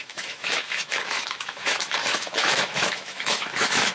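Short, irregular crinkling rustles of a small pouch and the folded packable bag inside it being handled.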